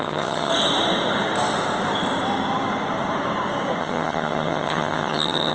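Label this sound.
table tennis ball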